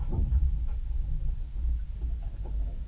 Lithuania, found fence - found fence in the forest
contact microphones on a piece of thrown away fence found in the forest